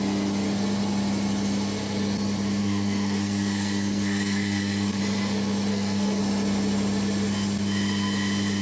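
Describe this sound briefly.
Small narrow-bladed power saw running steadily with a constant motor hum as its blade cuts through a strip of wood.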